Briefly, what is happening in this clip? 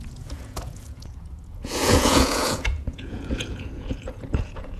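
Close-miked eating sounds: biting into and chewing a rice burger.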